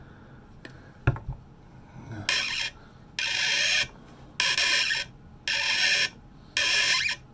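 Hand tap in a bar tap wrench cutting threads in a brass flange, well lubricated with cutting oil. Five short rasps, about one a second, as the tap is worked round, each about half a second long. A couple of light knocks come about half a second in.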